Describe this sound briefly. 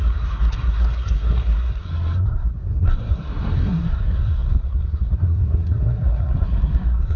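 Toyota 86's flat-four engine heard from inside the cabin, revving up and falling back again and again as the car is driven hard, over a steady low road rumble.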